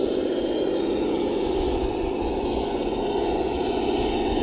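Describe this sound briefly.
Simulated engine sound from the Reely sound module in a 1:10 scale Ford Bronco RC crawler, a steady engine note played through its small speaker. The pitch rises and falls gently as the truck is driven, as if the engine were revving lightly.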